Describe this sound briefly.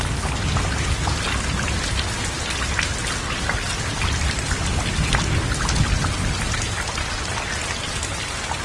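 Steady rain falling, with fine ticks of drops hitting a surface.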